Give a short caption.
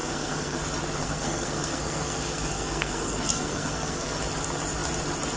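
Coconut-based fish curry simmering in a pot: faint bubbling with small scattered pops.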